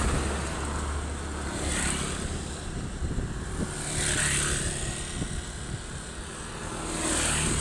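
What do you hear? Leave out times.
Road traffic passing close by on a highway: several vehicles, cars and motorcycles among them, go by one after another. Each one's engine and tyre noise swells and fades as it passes.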